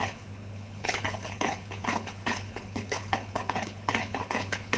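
Metal wire whisk beating wet cake batter in a plastic bowl: an irregular run of light clicks and taps, a few each second, as the tines knock against the bowl.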